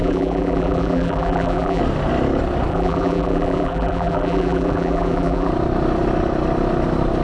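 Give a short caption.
Dual-sport motorcycle engine running under way, its pitch shifting up and down several times with throttle and gear changes.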